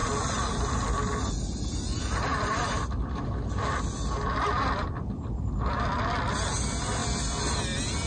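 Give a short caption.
Axial SCX10 Pro radio-controlled rock crawler climbing a rock face: its Fusion Pro 2300kv brushless motor and geared drivetrain whine in wavering spurts as it is throttled, over a steady low background noise.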